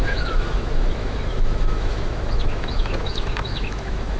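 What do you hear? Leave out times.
Steady low rumble of wind and water noise on an action-camera microphone in a kayak, with birds chirping now and then in high, short calls.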